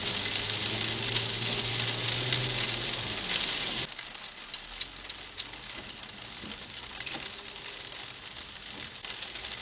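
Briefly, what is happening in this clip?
Rain falling on a car's windshield, heard from inside the cabin, with tyre spray hissing off a wet road and the engine rising in pitch as the car gathers speed.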